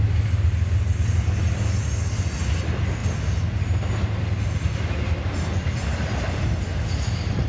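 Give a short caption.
Norfolk Southern double-stack intermodal freight cars rolling past on the rails: a steady low rumble with scattered sharp clicks.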